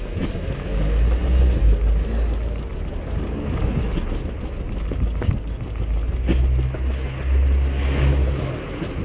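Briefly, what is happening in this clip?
Motor vehicle engine running close by in street traffic.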